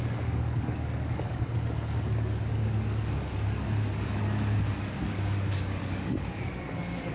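Steady low rumble of road traffic along a city street, with one sharp knock about six seconds in.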